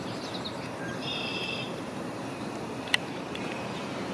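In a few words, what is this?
bird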